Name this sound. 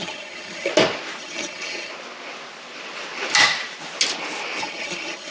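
fuel pump module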